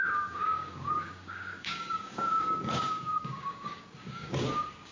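A person whistling a wandering tune, with a few knocks or taps.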